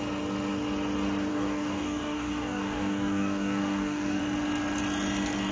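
CNC wood lathe cutting a spinning wooden column: the cutting head runs steadily with a held two-tone motor hum and a hiss of wood being cut.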